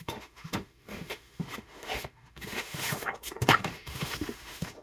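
Comic books being handled and shuffled in a cardboard box: paper and cardboard rustling and scraping, with scattered soft knocks, the loudest a little under four seconds in.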